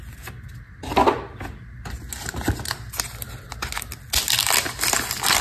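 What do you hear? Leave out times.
A 1987 Donruss wax-paper pack wrapper being torn open.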